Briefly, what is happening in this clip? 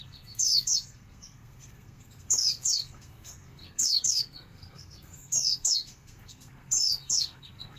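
White-eye (pleci) giving its double call.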